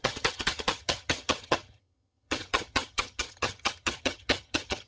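A hand pounding a sealed packet of Maruchan instant ramen on a hard counter, crushing the dry noodle block inside. Rapid blows, about five or six a second, in two runs with a short pause about two seconds in.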